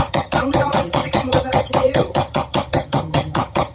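Rapid, even ball-peen hammer blows, about five a second, on a steel rose petal blank resting on a wooden stump. The blows stretch the middle of the petal and dish it into a bowl.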